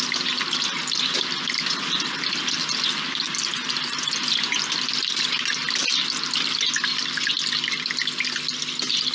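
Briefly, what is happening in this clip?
Water trickling and dripping from a small stone garden cascade into its basin: a steady run of small irregular drips, with a faint steady hum beneath.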